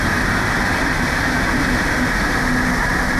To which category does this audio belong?
Soundscapes > Nature